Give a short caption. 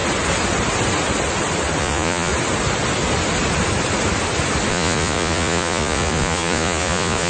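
Waterfall plunging down a rock face into a deep pool, a steady, dense rush of falling water.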